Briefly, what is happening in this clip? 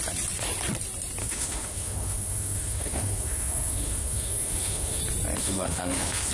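Mango leaves and twigs rustling and brushing against a handheld phone as it is pushed in among the branches, giving many short scrapes and knocks. A steady high hiss runs underneath.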